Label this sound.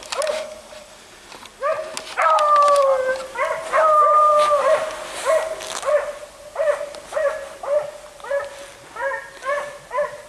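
beagle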